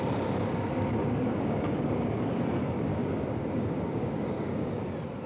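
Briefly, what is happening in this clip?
Motorcycle riding at road speed.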